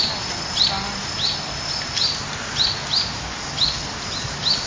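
A small bird calling over and over: short high chirps that fall in pitch, repeated about every half second.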